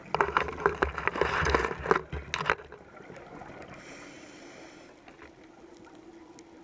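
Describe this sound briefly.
Scuba diver breathing through a regulator underwater.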